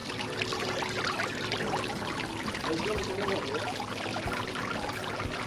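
Small tiered garden fountain: water spilling steadily over its tiers and splashing into the tiled basin below.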